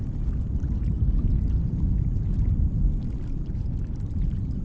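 Water lapping and washing against the hull of a small fishing skiff, a steady low rumbling wash.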